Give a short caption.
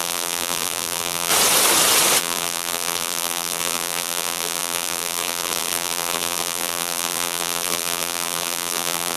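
Steady rain falling: an even hiss of rain with fine scattered drop impacts, unchanging in level.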